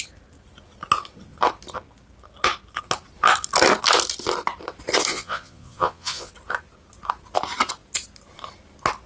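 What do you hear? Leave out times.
Close-miked crunching and chewing of dry white chalky clay: many sharp, brittle crunches as pieces are bitten and ground between the teeth.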